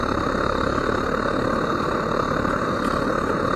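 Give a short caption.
Camping stove burner running under a pot of porridge: a steady, even rushing noise.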